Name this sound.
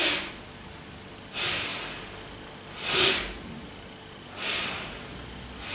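breathing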